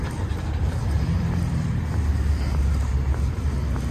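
A car engine's low, steady rumble, growing stronger about two seconds in and easing slightly near the end.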